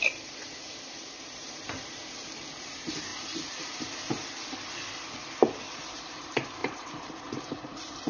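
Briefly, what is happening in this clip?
Chopped shallots, garlic and ginger sizzling in hot oil in a nonstick electric cooking pot as Thai chili sauce is poured in and stirred with a wooden spatula.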